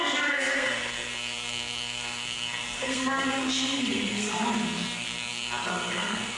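A person's voice in short phrases with pauses, over a steady electrical mains hum in the recording.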